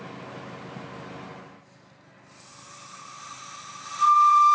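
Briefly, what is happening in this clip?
Ride-on miniature railway train running.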